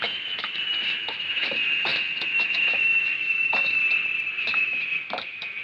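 High-pitched whine of a jet airliner's engines, slowly falling in pitch as they wind down, with irregular light clicks and taps throughout.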